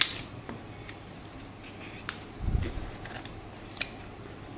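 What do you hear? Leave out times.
Cardboard product box being opened and handled: scattered clicks, scrapes and rustles as the sleeve slides off and the lid and inner tray come out.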